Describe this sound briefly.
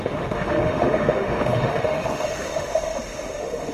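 Scuba diver breathing through a regulator underwater.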